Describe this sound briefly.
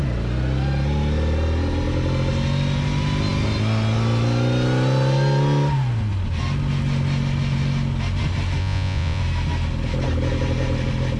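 Classic Mini's 1380 cc A-series four-cylinder engine heard from inside the cabin, running steadily.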